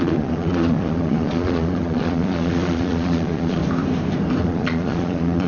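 Close-miked chewing of a queso-dipped tortilla chip: a few irregular crunches and mouth clicks over a steady background hum.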